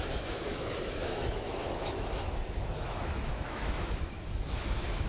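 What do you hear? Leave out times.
Boeing 727 jet airliner flying low on final approach, its three rear-mounted Pratt & Whitney JT8D turbofans giving a loud rushing roar over a deep rumble. A high thin whine holds steady.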